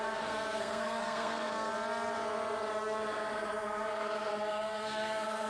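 Skydio 2 quadcopter drone in flight, its propellers giving a steady whine of several tones at once. The pitch bends briefly at the start as the drone adjusts, then holds steady.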